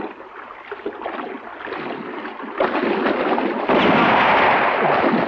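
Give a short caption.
Horses splashing through a river.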